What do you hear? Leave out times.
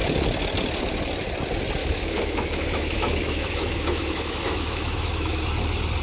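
Diesel engine of a heavy road-construction machine running steadily, with a strong low rumble.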